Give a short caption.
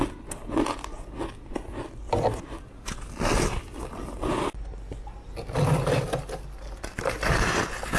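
Crisp, crunchy bites into frosted ice chunks and the chewing of them, one crunch after another in quick succession.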